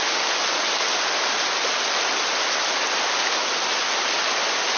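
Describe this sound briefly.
Steady rain falling on pavement: an even, unbroken hiss.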